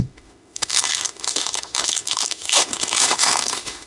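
Foil wrapper of a hockey card pack being crinkled and torn open by hand: a dense run of sharp crackling from about a second in until near the end.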